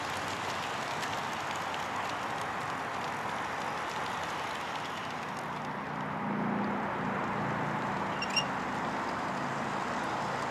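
HO-scale model passenger train rolling past on the track over a steady rushing outdoor background noise. A low hum joins about six seconds in, and a short sharp beep sounds about eight seconds in.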